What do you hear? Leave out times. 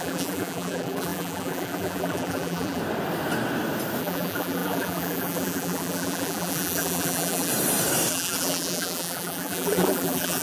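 Freight train of autorack cars and boxcars rolling past close by: a steady rumble and clatter of steel wheels on the rails.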